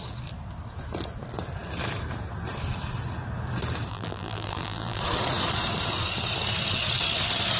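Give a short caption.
RC crawler truck's motor and drivetrain whirring as it climbs over roots and sticks.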